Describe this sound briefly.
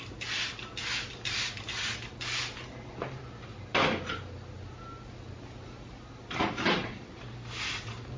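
Hand cleaning of a kitchen surface.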